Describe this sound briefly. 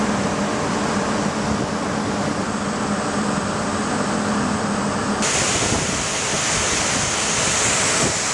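Ferry running under way: a steady low engine hum over water noise.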